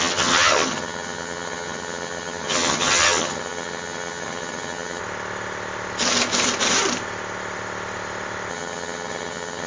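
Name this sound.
impact wrench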